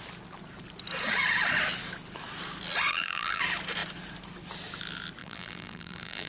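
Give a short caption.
A steady low hum from a small boat on open water.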